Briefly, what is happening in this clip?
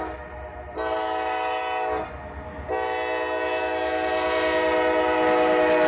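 Norfolk Southern diesel locomotive's air horn, several notes at once, blowing the grade-crossing signal.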